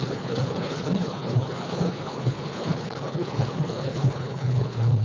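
Heavy rain pelting a car's windshield and roof, heard from inside the car as a dense, steady hiss, with irregular low thumps and rumbles beneath it.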